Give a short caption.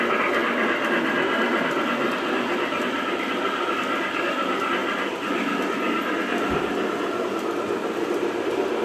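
O-gauge model train running across a trestle: a steady rolling rumble and whir of metal wheels on the track as the heavyweight passenger cars pass.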